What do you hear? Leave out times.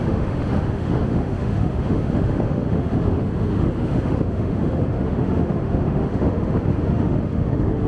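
Steady wind rumble on the microphone of a moving motorcycle taxi, with the motorcycle's engine and road noise under it.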